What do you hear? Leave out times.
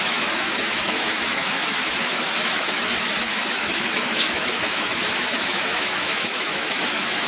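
Heavy rain falling steadily: a dense, even hiss of rain with the occasional sharper drop hitting close by.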